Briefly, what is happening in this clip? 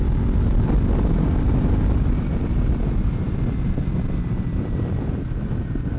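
Kawasaki Z300's 296 cc parallel-twin engine running at road speed, with heavy wind rush on the microphone.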